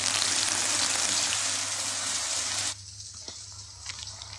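Shower water spraying in a steady hiss, which cuts off abruptly about three seconds in. A few faint clicks follow over a low steady hum.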